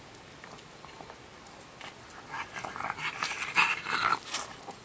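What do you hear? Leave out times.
A small dog on a leash panting faintly as it walks.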